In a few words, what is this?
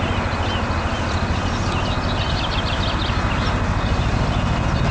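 rumble and birdsong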